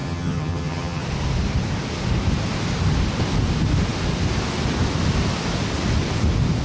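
Ocean surf breaking on a sandy beach: a steady rush of waves over a deep rumble.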